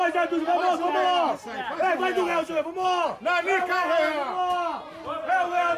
Street Market Perus (Sao Paulo) - Banana seller in a Brazilian market
In a peripheral area of Sao Paulo (Perus), Alessandro is one of the sellers from the "Tigueis Banana" stand. At the end of the market, the prices are low and he has to scream to sell all the banana before the end of the street market.
Recorded by an ORTF setup Schoeps CCM4
on a Cinela ORTF suspension and a DIY Windscreen
GPS: -23.407617, -46.757858
Sound Ref: BR-220603-03
Recorded on 3rd of June 2022 at 3pm
São Paulo, Região Sudeste, Brasil, 3 June 2022, 15:00